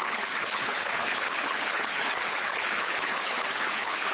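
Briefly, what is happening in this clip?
Theatre audience applauding: dense, steady clapping that keeps up at an even level without a break.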